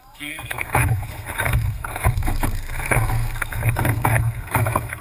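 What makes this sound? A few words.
kayak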